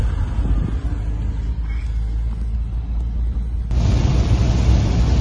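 Steady low rumble of a vehicle on the move. About four seconds in, the sound cuts abruptly to a car cabin at speed on a wet road in heavy rain: road rumble under a louder, even hiss of rain and tyre spray.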